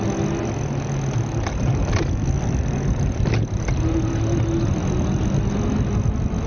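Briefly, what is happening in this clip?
Steady road traffic noise.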